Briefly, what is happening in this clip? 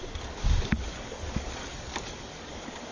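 River water rushing past an inflatable raft, with gusty wind rumbling on the camera's microphone and a few short knocks and splashes from the crew's paddle strokes.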